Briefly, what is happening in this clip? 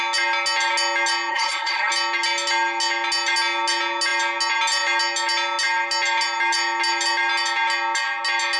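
Four church bells rung together in a Maltese festa peal (mota) called before the High Mass. The strikes are rapid and unbroken, and the bells' tones ring on beneath them.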